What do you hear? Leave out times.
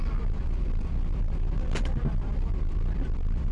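Airbus A380 engines and rushing air heard inside the passenger cabin as a loud, steady low rumble.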